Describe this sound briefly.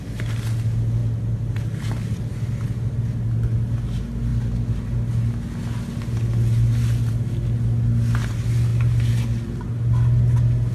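Lawn mower engine running at a steady pitch, its drone rising and falling in loudness as the mower moves.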